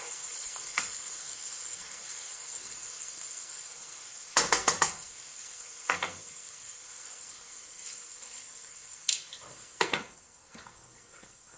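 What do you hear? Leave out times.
Wooden spatula stirring simmering minced beef and tomatoes in a non-stick wok over a steady sizzling hiss, knocking sharply against the pan several times.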